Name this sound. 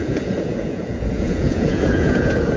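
train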